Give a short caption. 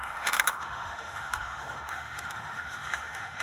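Glass marbles rolling round the clear plastic funnel bowls of a toy marble run: a steady rolling whir, broken by sharp clicks and clacks as marbles knock together and drop through the plastic tubes.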